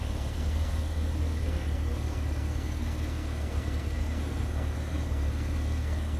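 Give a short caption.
Porsche 911 Carrera 4S's twin-turbo flat-six running steadily at low revs, a deep, even exhaust note with no revving.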